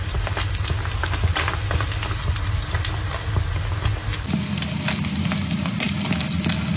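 Whole fish frying in hot oil in a nonstick frying pan: a steady sizzle with many sharp pops and crackles.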